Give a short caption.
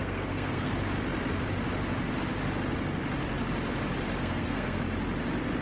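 Large waterfall: a steady rush of falling and churning water.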